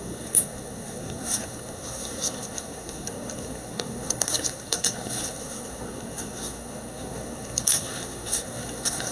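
Crimped wire terminals snapping into the back of a plastic automotive connector housing: two sharp clicks about seven seconds apart as each terminal latches in, with light plastic handling ticks between them.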